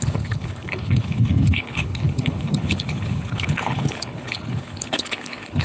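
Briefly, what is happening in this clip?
Carrera Hellcat mountain bike being ridden over a rough dirt trail: a steady clatter and rattle of the bike's parts and tyres, with many sharp clicks and knocks over bumps.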